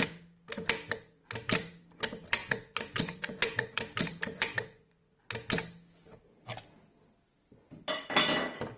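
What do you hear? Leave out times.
Metal clicking and clacking of a Textima industrial sewing machine's presser-foot lifter linkage and latch being worked over and over.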